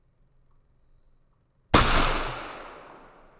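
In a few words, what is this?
rifle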